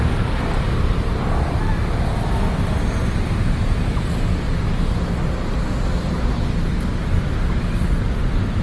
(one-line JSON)
{"title": "臺灣大學, Zhoushan Rd., Da’an Dist., Taipei City - Follow front trunk", "date": "2015-07-28 17:11:00", "description": "From the MRT station, Starting from the main road, walking into college, Walking across the entire campus", "latitude": "25.02", "longitude": "121.54", "altitude": "20", "timezone": "Asia/Taipei"}